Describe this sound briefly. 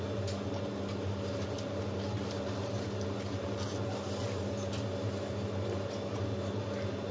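A steady low hum throughout.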